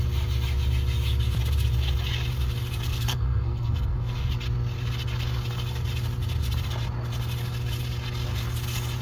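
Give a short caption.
A white Scotch-Brite pad scrubbing oil into a walnut clock face: a soft, scratchy rubbing.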